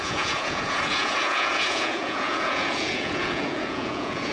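Airplane engine noise, loud and steady, as the aircraft flies past low overhead.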